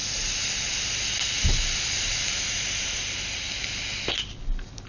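A pod-style vape being drawn on: a steady sizzling hiss of air pulled through the firing coil for about four seconds. There is a sharp click about one and a half seconds in and another as the draw ends.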